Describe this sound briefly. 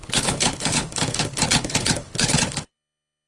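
Typewriter typing.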